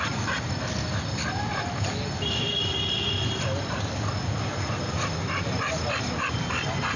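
Two dogs at rough play, one an American Bully, giving short whines and whimpers, with a higher whine held for about a second near the middle. Quick scuffling strokes run over a steady low hum.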